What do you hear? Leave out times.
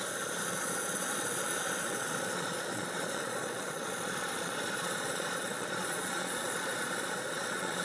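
Gas brazing torch burning with a steady loud hiss while its flame heats a copper refrigerant pipe at the refrigerator compressor.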